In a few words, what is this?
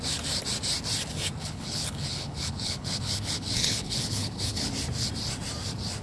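rubbing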